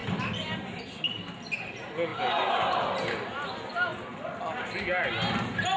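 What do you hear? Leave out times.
A basketball dribbled on a hardwood gym floor, its bounces echoing in the hall over the voices of spectators and players.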